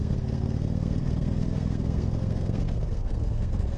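Victory touring motorcycle's V-twin engine running at road speed under wind rush, its note dropping slightly about three seconds in.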